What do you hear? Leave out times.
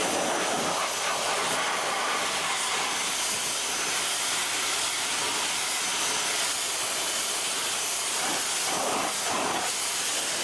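Pressure washer jet spraying water onto a car's alloy wheel and tyre: a loud, steady hiss of spray and spatter, its texture shifting as the wand moves over the wheel.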